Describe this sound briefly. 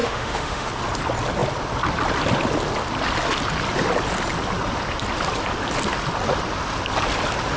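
River water rushing and splashing around a drifting kayak through a bumpy riffle, a steady wash with scattered small knocks.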